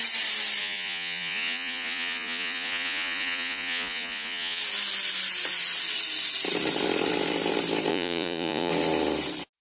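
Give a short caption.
A jeweller's handheld rotary tool with an abrasive rubber bit grinding and smoothing the facets of a 16k gold ring.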